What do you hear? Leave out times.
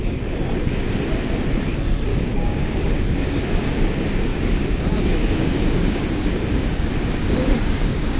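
Wind rushing over the action camera's microphone in flight under a tandem paraglider: a steady, low rumbling rush of airflow.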